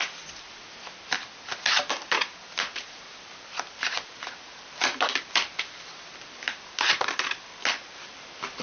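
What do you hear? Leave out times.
A deck of tarot cards being shuffled by hand: irregular crisp snaps and flicks of the cards, some in quick clusters, with cards laid down onto the spread.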